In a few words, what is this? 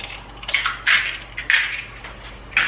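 glass bowl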